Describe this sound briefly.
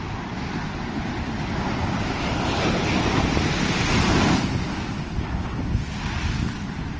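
Ocean surf breaking and washing up the beach.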